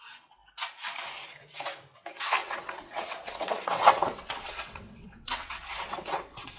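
Paper pages of a plastic model kit's instruction booklet being turned and pressed flat by hand: a run of crisp, irregular rustles, the loudest about four seconds in.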